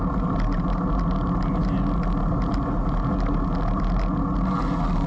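Steady wind buffeting on the microphone of a camera riding along on a road bicycle at about 23 km/h, mixed with the rumble of the tyres on asphalt. It is a loud, even rush, heaviest in the low end.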